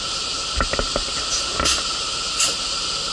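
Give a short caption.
Inside a moving city bus.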